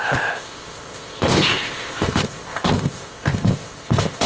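Sporadic gunfire at a distance: a string of single shots at irregular intervals, beginning about one and a half seconds in. It is the scattered shooting of a gunfight that is thinning out.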